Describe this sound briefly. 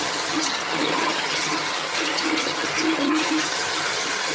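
Bathroom sink faucet running into the basin, the stream splashing unevenly as hands work water through a kitten's wet fur, the hiss swelling and easing as the hands move in and out of the flow.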